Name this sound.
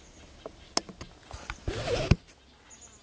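clicks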